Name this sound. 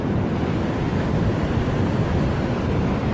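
waterfall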